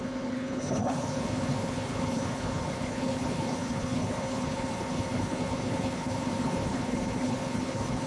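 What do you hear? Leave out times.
Hwacheon Hi Eco 31A CNC lathe running under power: a steady machine hum carrying several steady tones.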